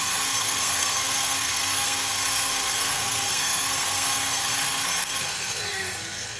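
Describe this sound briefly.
Electric motor and drivetrain of an Align T-REX 700E DFC RC helicopter spinning up with no blades fitted.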